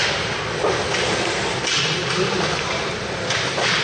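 Ice hockey play: skate blades scraping the ice and sticks striking the puck, about five sharp scrapes and clacks over a steady rink background.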